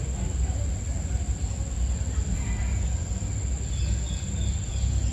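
Outdoor ambience: a steady low rumble with faint, short high-pitched chirps about three and a half seconds in.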